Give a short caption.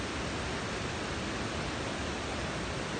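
Water pouring over a low concrete dam and churning below it: a steady, even rushing.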